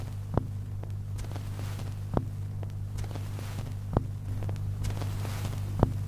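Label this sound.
hum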